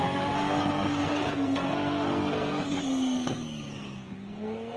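Off-road racing buggy's engine revving hard under acceleration: its pitch climbs, holds high, drops about three and a half seconds in as the revs come off, then rises again briefly near the end as the sound grows fainter.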